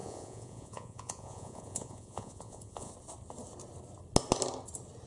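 Diecast metal model car body and small hand tools being handled: scattered light clicks and taps, with two sharp metallic clinks close together about four seconds in.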